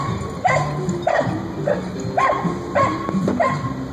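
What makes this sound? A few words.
dog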